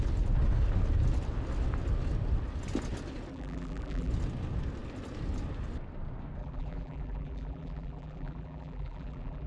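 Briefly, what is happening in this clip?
Outdoor street ambience with a low rumble.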